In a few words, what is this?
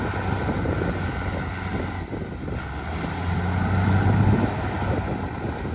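diesel engine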